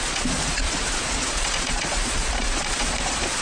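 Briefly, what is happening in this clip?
Ice climbing gear against the ice.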